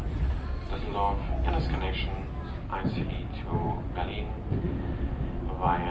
Aussteigen in der verbotenen Stadt? NIEMALS!!! / Leave the train in the Forbidden City? NEVER!!!
Durchsage, DB, Köln-Hamburg, Announcement, DB, Cologne-Hamburg